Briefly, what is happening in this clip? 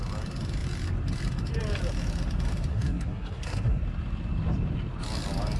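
Steady low rumble of a boat running at trolling speed.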